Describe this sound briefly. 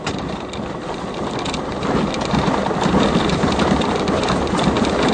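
Off-road vehicle's engine and tyres heard from inside the cab while it drives a rutted, muddy unsurfaced track, with scattered clicks and knocks from the rough ground.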